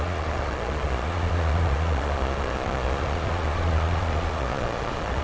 Hot weather, In the beach, Sound of the waves, There are boats on the distant sea
Zoom H6 MS+ Rode NT4